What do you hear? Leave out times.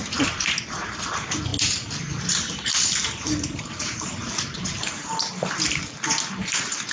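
Dry leaf litter crackling and rustling under macaques moving and foraging among fallen fruit, heard as a string of sharp little clicks.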